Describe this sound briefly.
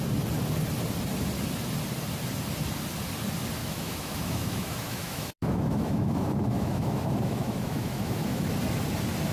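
Thunder rolling in long waves of low rumble after a lightning flash, swelling again several times and slowly dying away, over the steady hiss of rain.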